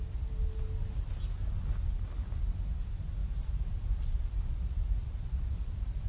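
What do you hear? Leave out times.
Nature ambience: a steady high insect drone over a low rumble.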